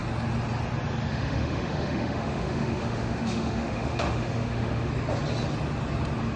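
Steady city street traffic noise with a constant low engine drone, and one short sharp knock about four seconds in.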